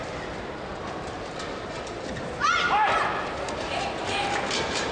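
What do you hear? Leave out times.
Badminton rallies.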